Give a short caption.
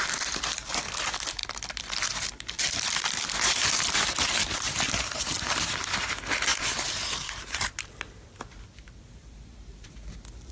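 McDonald's paper sandwich wrapper crinkling and rustling as it is unwrapped by hand.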